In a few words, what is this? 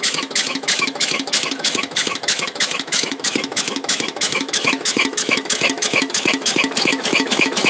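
diesel engine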